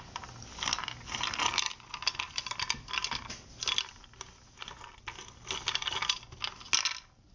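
A few pieces of dry cat food rattling inside a nearly empty cube-shaped food-puzzle toy as a cat paws and pushes it, in repeated bursts of clattering that stop shortly before the end.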